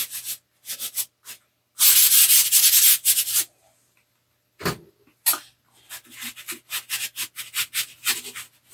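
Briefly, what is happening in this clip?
Artist's chalk scraping and rubbing on paper in short strokes.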